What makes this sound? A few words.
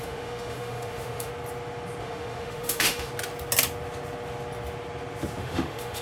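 flower stems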